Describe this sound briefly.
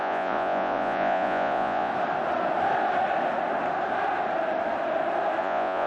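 Football stadium crowd chanting and singing together, a steady mass of voices.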